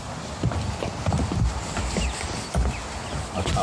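Footsteps in work boots on an OSB-sheathed timber floor deck, a run of irregular knocks.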